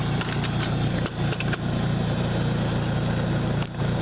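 Honda EU30is inverter generator, a single-cylinder four-stroke on unleaded petrol, running steadily at an even engine speed. There are a few brief dips and clicks about one and a half seconds in and again near the end.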